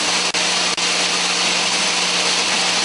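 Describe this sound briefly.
Syringe assembly machinery running: vibratory bowl feeders sorting plastic syringe parts, a steady mechanical hum over an even hiss.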